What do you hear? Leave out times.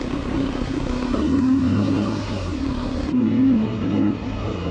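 Single-cylinder four-stroke dirt bike engine running under way on a trail, its note rising and falling a little with the throttle.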